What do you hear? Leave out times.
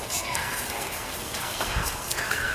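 Newborn goat kid bleating in several short, high calls spread through the moment. A few sharp clicks fall in between.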